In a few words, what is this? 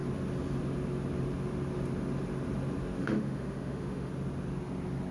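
hum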